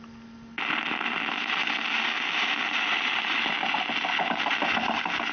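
Surface noise of a shellac 78 rpm record: a steady hiss and crackle with scattered clicks as the needle runs in the lead-in groove. It starts suddenly about half a second in, after a faint low hum.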